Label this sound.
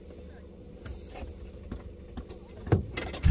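starter motor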